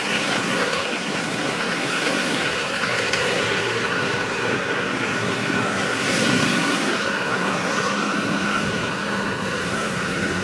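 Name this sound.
van engine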